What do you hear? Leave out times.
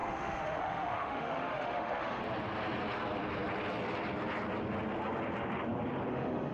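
Two Mitsubishi F-2B fighter jets passing overhead in close formation: a loud, steady jet-engine rush whose tone slowly shifts as they go by.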